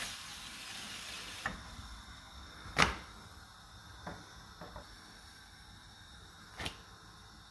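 Crêpe cooking in a non-stick pan: a light sizzle for the first second or two, then a handful of separate knocks and clicks of a spatula against the pan and plate, the loudest about three seconds in.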